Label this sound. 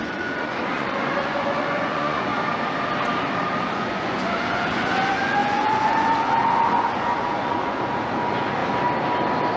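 jet engine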